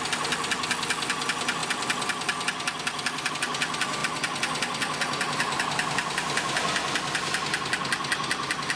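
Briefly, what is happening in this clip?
Automatic screw-making machine with a vibratory bowl feeder running at speed: a fast, even mechanical clatter that goes on without a break.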